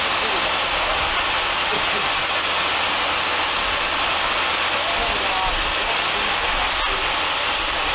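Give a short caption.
Steady steam hiss from a Belgian steam tram locomotive standing in steam.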